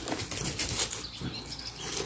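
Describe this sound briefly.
Scattered footsteps rustling and crunching on dry leaf litter and stony ground, with light irregular clicks.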